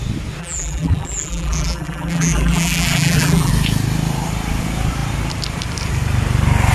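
A motor vehicle's engine running close by on the road, swelling louder about three seconds in and again near the end. A few short high chirps sound about a second in.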